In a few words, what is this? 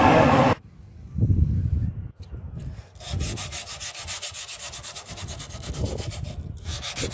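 sandpaper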